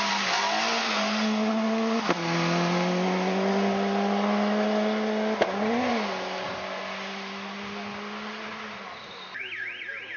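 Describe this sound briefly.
A rally car's engine running hard as it comes up the gravel stage and passes.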